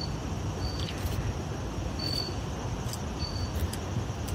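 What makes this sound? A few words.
cricket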